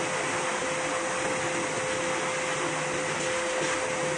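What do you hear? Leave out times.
High-velocity pet grooming dryer running steadily, its air stream blowing through a cat's coat to lift out loose undercoat: a constant rush of air with a steady whine.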